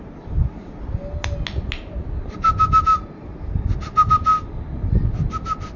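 A squeaky plush toy squeezed in quick runs of four or five short high squeaks, three times, after a few sharp clicks about one and a half seconds in.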